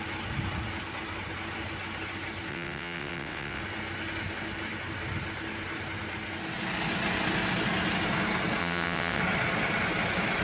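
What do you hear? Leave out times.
City bus engines idling, a steady hum.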